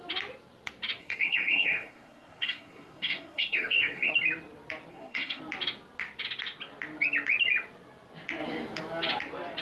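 A caged white-eared bulbul singing: short bubbling phrases of quick notes, repeated every two to three seconds, with sharp single chirps in between.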